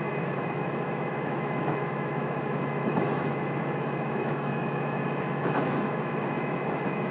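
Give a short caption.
Onboard running sound of a KiHa 200 diesel railcar, heard from the seat over the underfloor engine with the windows shut.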